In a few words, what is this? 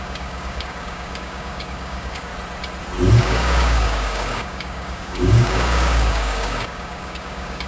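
RC car motor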